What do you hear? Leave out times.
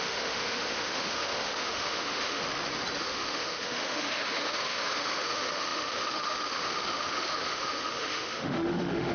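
LEGO train running on plastic track.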